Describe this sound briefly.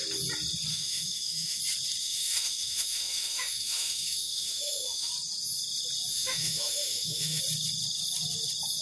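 A steady high-pitched chorus of night crickets and other insects runs throughout.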